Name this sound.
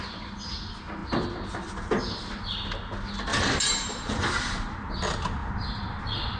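drywall taper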